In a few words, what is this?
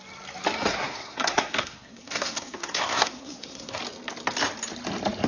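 dishes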